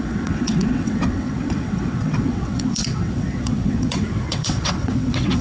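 Scattered light clicks and crackles of a thin clear plastic protective film being picked at with a fingernail and peeled off an Ender 3 3D printer's LCD screen, the sharpest snap about two and a half seconds in.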